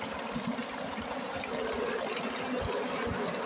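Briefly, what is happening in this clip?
Honeybees buzzing around an opened log hive as the comb is cut out.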